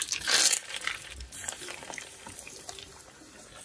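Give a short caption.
Fenugreek seeds and small onions frying in hot coconut oil, a continuous sizzle full of small crackles.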